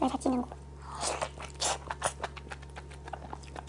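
Close-miked eating sounds: wet bites, smacks and chewing of noodles and soft braised goat leg, in quick irregular clicks.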